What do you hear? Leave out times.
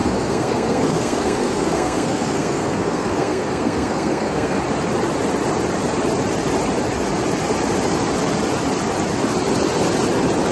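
River rapids rushing steadily over rocks and boulders.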